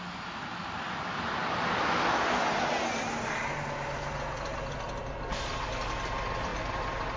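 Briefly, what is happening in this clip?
Road traffic on a village road.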